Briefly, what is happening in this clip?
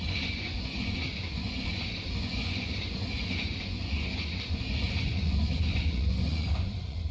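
Locomotive-hauled passenger train passing close at speed.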